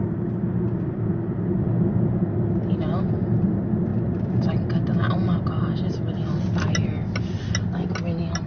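Steady low rumble of a car moving in slow traffic, heard inside the cabin. Faint short clicks and high blips come in over it in the second half.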